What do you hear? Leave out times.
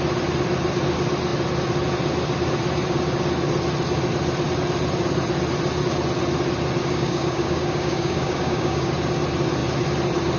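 Diesel engine of an XCMG 50-ton mobile crane running steadily at constant speed, with an even low pulsing and a constant hum, while the crane works its hook.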